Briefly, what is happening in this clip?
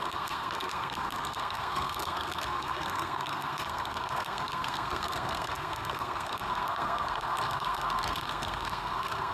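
Model train freight cars rolling past on the track, their wheels clicking rapidly and unevenly over the rail joints, with a steady whine underneath.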